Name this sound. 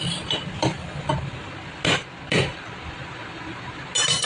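valve spring tool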